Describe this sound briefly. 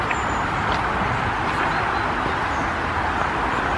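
Steady hum of road traffic from a nearby main road, with a few faint footsteps on loose stones.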